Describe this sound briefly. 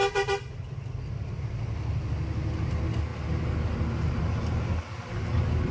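Steady low engine and road rumble of a truck on the move.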